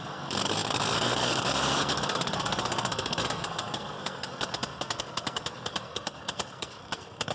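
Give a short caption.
1918 Gnome rotary aircraft engine running with its propeller turning, a rapid staccato firing.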